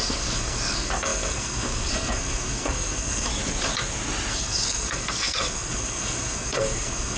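Scattered metal clicks and knocks as a fire pump's housing is pried and wiggled against its Honda GX200 engine, with one sharper, ringing clank about six and a half seconds in. The housing is still held fast and will not separate.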